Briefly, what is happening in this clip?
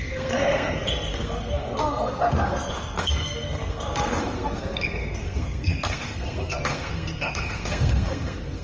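Badminton rackets striking shuttlecocks: a series of sharp smacks at irregular intervals.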